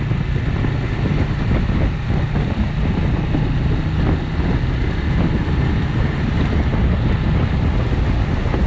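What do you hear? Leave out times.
Bristol 250 Classic 250 cc motorcycle engine running steadily at road speed, mixed with wind rushing over the microphone.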